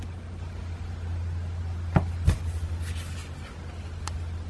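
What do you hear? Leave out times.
Small plastic push-buttons of a handheld gate remote clicking as they are pressed and released, in a button sequence for cloning a FAAC XT2 868 SLH LR remote.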